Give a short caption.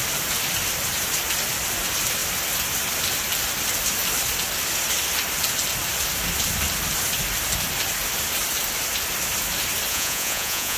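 Steady rain falling, an even hiss that never lets up, with a few louder drops ticking now and then.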